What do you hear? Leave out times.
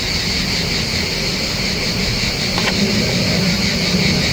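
Insects chirring steadily in a high, fast-pulsing drone, with a low rumble underneath.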